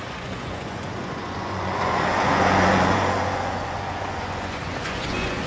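Street traffic with a motor vehicle's engine passing by, swelling to its loudest about two and a half seconds in and then fading.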